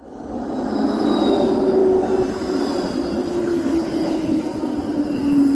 Soundscapes > Urban
final tram 16
Tram Sound captured on iphone 15 Pro.
tram, finland, hervanta